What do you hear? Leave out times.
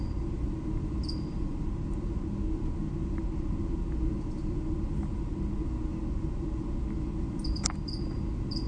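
A cricket chirping in short, high chirps that come in scattered groups with long pauses between, over a steady low rumble.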